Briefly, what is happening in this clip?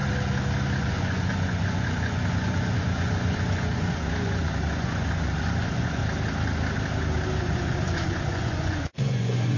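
Off-road buggy's engine pulling hard under load at fairly steady revs.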